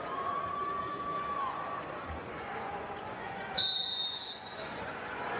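Scoreboard buzzer sounding once for just under a second, about three and a half seconds in, over gymnasium crowd noise; it marks the end of a wrestling period.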